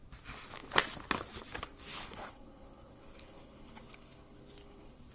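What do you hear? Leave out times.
Plastic treat pouch crinkling and rustling as a hand rummages inside it and draws out a dried whole capelin.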